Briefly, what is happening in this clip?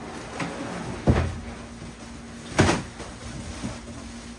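A large incubator cabinet being turned round by hand, its plastic wrapping rustling.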